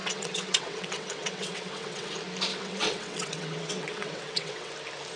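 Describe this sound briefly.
Close-miked eating sounds: faint wet mouth clicks and smacks of chewing rice and chicken gulai eaten by hand, scattered irregularly over a faint steady hum.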